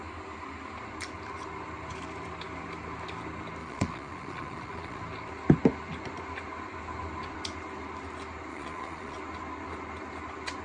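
Close-up eating sounds: crisp salad greens being chewed and handled with chopsticks, giving scattered small clicks and crunches, with two sharp clicks close together about halfway through. A faint steady hum runs underneath.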